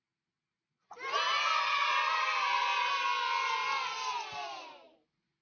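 A group of children cheering together: one long cheer of many voices that starts about half a second in and fades out near the end.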